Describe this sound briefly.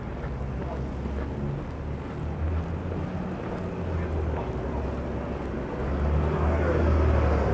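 Traffic on a snow-covered city street.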